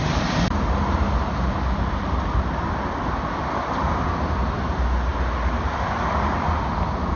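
Wind rumbling and buffeting on the microphone over steady street traffic noise. A brighter hiss of passing traffic fades out about half a second in.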